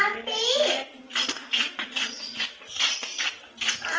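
A young child's high-pitched voice chattering and babbling without clear words, with short bursts in between.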